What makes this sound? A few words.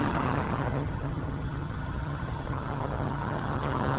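car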